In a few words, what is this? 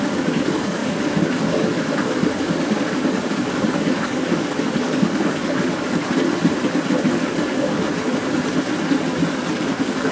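running water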